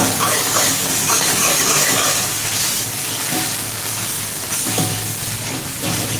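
Onion-tomato masala gravy sizzling in hot oil in a kadhai while a metal spatula stirs and presses it, scraping the pan, with a sharp clink just after the start. This is the bhuna stage, frying the masala until the chopped vegetables turn soft and crush.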